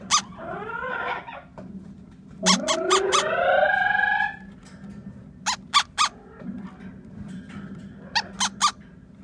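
A newly hatched Amazon parrot chick's squeaky begging calls, hungry: a short rising call about half a second in, then a longer one that rises and holds. Sharp clicks come in quick groups of three or four, four times.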